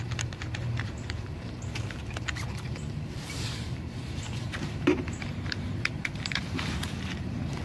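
Scattered light clicks and rattles close to the microphone from the handlebar-mounted phone gimbal, over a low steady hum, with a few sharper clicks about five and a half seconds in.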